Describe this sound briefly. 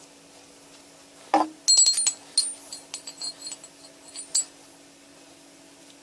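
Rusty steel axe heads being handled and set against each other on a wooden workbench. There is one sharp knock.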